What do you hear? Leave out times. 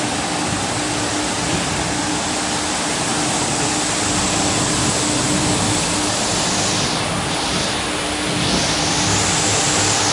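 Automatic carpet washing machine running: its rotating brush discs and water scrubbing a rug, a steady rushing wash noise with a constant motor hum underneath.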